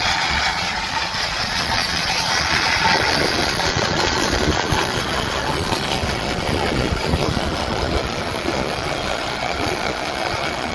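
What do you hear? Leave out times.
Case IH 2388 Axial-Flow combine's diesel engine idling steadily.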